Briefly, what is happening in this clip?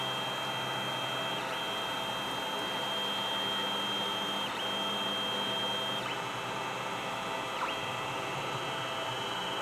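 Stepper motors of an EcubMaker ToyDIY 3D printer driving its laser tool head back and forth during the laser pre-scan: a steady high whine that breaks off briefly each time the head stops or reverses, over the steady hum of the tool head's cooling fan.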